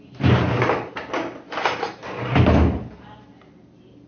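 Handling noise at a kitchen counter: a flour package and plastic containers being moved and opened, several rustles and knocks over about two and a half seconds, the last the loudest.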